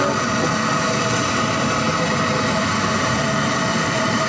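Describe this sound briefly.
Raw-mince kebabs deep-frying in a large iron karahi of oil: a steady sizzle of bubbling oil over a continuous low rumble.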